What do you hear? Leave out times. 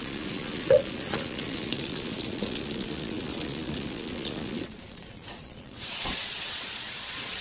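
Oil and chopped vegetables sizzling on a hot flat iron griddle while a metal spatula stirs them.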